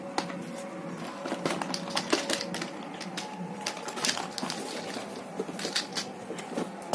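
Hard plastic toy elephants and their cardboard box being handled, giving irregular clicks and knocks as the toys are freed from the packaging, over a faint steady hum.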